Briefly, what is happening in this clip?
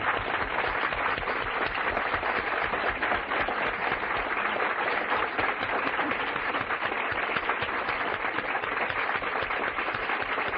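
A large seated audience applauding: dense, steady clapping that keeps going without letting up.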